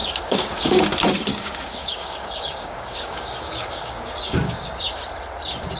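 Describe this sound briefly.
Small birds chirping steadily in the yard, broken by a few sudden knocks and thumps.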